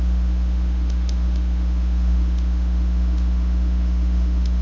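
Steady low electrical mains hum from the recording chain, with a few faint scattered ticks of a stylus tapping on a tablet screen while handwriting.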